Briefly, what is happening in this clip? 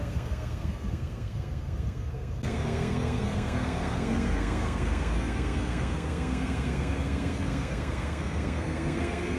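Road traffic noise.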